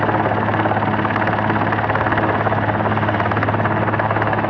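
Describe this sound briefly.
Helicopter hovering, its rotor beating in a rapid, steady pulse over a constant low hum.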